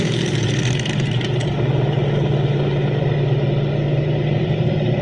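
A vehicle engine running steadily at idle, with no revving, heard through a computer's speakers.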